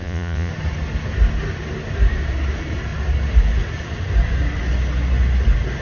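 Small rock waterfall splashing steadily into a garden pond, with irregular low rumbles underneath.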